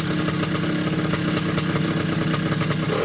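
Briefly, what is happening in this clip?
Tuned Vespa PX125 two-stroke engine (Quattrini M1X reed-valve cylinder, 34 mm Dell'Orto carburettor) running through an original 1980s T5 exhaust box. It idles between repeated throttle blips that rise and fall.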